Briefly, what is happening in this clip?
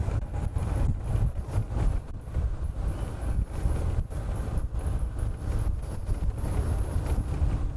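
Open Maruti Gypsy safari jeep driving fast along a bumpy dirt forest track: engine and rattling body under heavy, gusting wind buffeting on the microphone.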